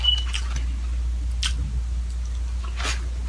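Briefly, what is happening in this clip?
Close-miked chewing of fried chicken sandwich and fries, with scattered soft crunches and mouth clicks, over a steady low hum.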